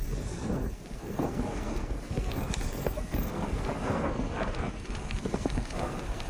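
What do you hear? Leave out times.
Mountain bike descending a loose, sandy dirt trail: tyres rolling and crunching over the dirt with knocks from the bike over bumps, and wind buffeting the microphone.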